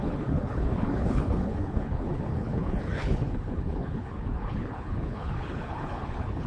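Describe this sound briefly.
Motorcycle riding along a highway: steady engine, tyre and wind noise.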